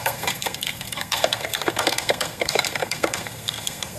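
Keys on a corded telephone handset's keypad pressed one after another while dialling a number: a quiet run of small, irregular clicks, after one sharper click right at the start.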